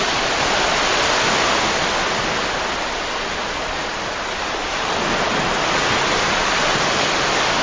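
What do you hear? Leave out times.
Ocean surf breaking and washing up a beach.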